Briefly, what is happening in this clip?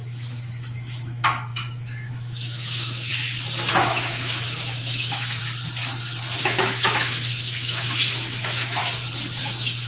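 Wire refrigerator shelf and plastic fridge parts clinking and knocking against a sink as they are washed by hand.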